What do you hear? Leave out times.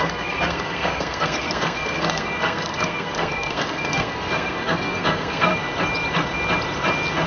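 GWR 57xx 0-6-0 pannier tank steam locomotive working a train towards the listener.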